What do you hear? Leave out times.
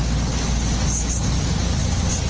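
Steady road noise inside a moving car in heavy rain: tyres hissing on the wet road under a low engine drone, with rain striking the car.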